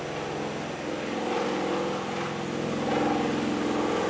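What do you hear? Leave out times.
Bell Boeing V-22 Osprey tiltrotor flying low in helicopter mode, its two big proprotors and turboshaft engines making a steady droning hum of several pitched tones. The sound grows gradually louder as the aircraft approaches.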